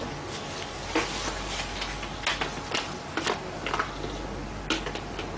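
About six sharp, irregular clicks and ticks over a steady faint hiss.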